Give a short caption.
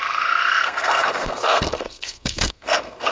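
Brushed 35-turn 540 electric motor, gears and tyres of a small 3D-printed RC car on rough asphalt, whining and rattling, swelling and fading several times as the car speeds up and slows.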